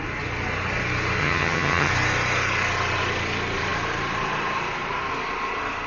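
A motor vehicle's engine passing close by on the street, growing louder to a peak about one and a half seconds in and then fading away.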